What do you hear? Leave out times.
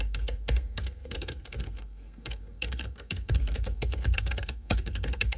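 Fast, continuous typing on a Keychron K3 low-profile mechanical keyboard fitted with Gateron low-profile optical linear white switches: a dense, unbroken run of keystroke clicks.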